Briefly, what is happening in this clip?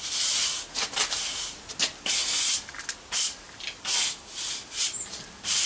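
Stiff-bristled push broom sweeping loose soil across concrete paving slabs.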